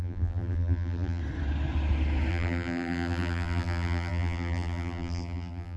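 Wind buffeting the microphone in a steady low rumble, with a rushing noise that swells in the middle and fades near the end.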